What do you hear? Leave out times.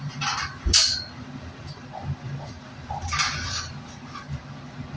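Steady low hum of a cold room's refrigeration unit.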